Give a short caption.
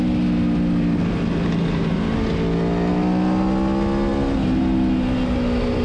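Aprilia Tuono V4 Factory's V4 engine at racing speed, its pitch falling under braking and downshifts and climbing again through the gears.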